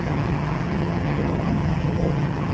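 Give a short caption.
Steady rumble of road traffic on the elevated highways overhead.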